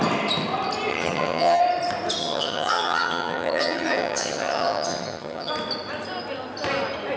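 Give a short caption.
Live youth basketball play in a large, echoing hall: the ball bouncing on the wooden court, with players and coaches shouting and calling.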